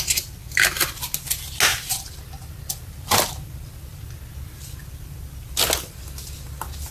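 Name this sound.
blowing through straw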